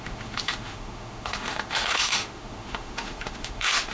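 Plastic parts of a broken clear plastic toy pistol clicking and clacking as they are handled: a few light clicks, a cluster of louder clacks about halfway through, and another sharp clack near the end.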